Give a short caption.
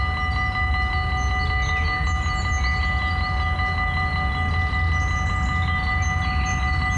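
Level-crossing warning bells ringing steadily, a bright chiming tone that holds throughout while the barriers are down, warning that a train is coming.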